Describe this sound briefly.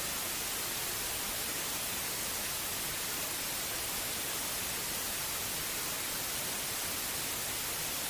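Steady sleep-aid white noise: an even, unchanging hiss, strongest in the high range.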